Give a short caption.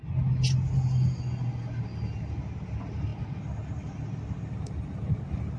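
Car cabin interior while driving: steady engine and road rumble.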